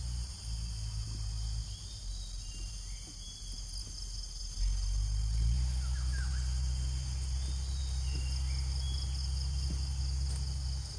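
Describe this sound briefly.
Steady high-pitched insect chorus, with short bird chirps now and then and a low rumble underneath.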